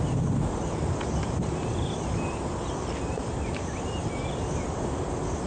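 Countryside ambience: a steady high insect drone with faint short bird chirps scattered through it, over a low rumble, and a couple of small clicks.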